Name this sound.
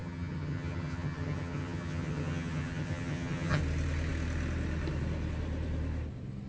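engine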